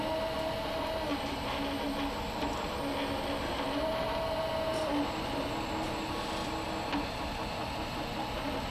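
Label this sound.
laser engraver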